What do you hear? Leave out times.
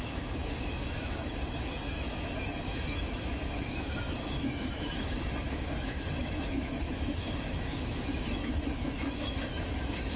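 Coal train's open-top hopper cars rolling past at steady speed: a continuous, even rumble of steel wheels on the rails.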